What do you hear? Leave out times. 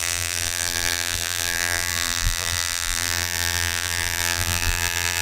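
Electric beard trimmer running steadily as it trims a moustache on dry hair.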